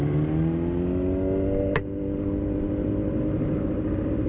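Motorcycle engine accelerating, its pitch rising smoothly for about two seconds and then holding steady. A sharp click sounds about two seconds in and another near the end.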